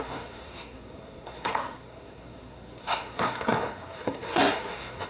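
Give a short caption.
Packaging being handled and opened by hand: scattered rustles, taps and light knocks.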